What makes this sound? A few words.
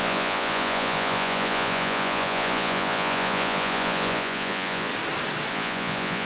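river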